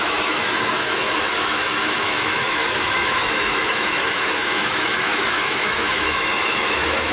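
Handheld hair dryer running steadily, blowing air onto long hair.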